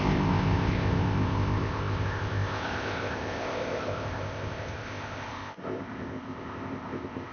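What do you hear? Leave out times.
Loud, dense noise of city traffic with a low rumble of heavy vehicles.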